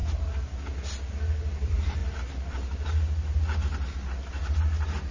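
Pen writing on paper by hand, faint scratchy strokes, over a steady low hum.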